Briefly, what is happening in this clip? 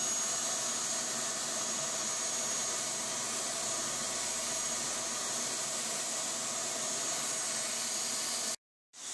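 Shop vacuum running steadily with a high whine, its hose in the dryer's lint-trap opening sucking out lint.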